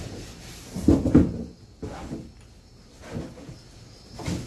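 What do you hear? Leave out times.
Greasy steel blades of an electric pruner being handled and wiped with a cloth rag.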